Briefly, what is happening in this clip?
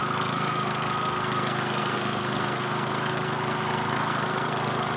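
Riding lawn tractor's small engine running steadily under load as it tows a heavy loaded trailer, with a steady high whine over the engine note.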